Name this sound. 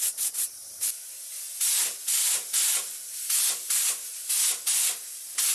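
spray gun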